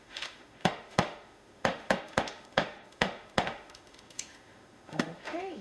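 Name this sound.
stick blender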